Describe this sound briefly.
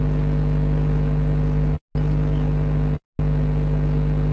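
A steady mechanical drone with a low hum, like a motor or engine running.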